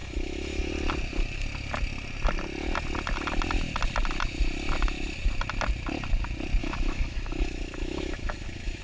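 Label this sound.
dirt bike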